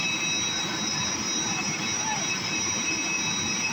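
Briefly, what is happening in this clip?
Airbus A320 auxiliary power unit running steadily: a high-pitched turbine whine of several steady tones over a broad rushing rumble.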